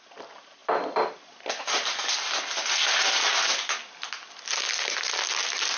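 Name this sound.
plastic bag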